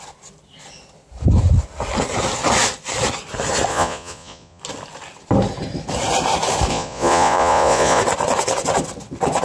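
Paper tissue scrubbing old thermal paste off a finned heatsink, in fast back-and-forth rubbing strokes. The rubbing starts about one and a half seconds in, pauses briefly, and grows denser near the end, with a couple of knocks on the wooden workbench.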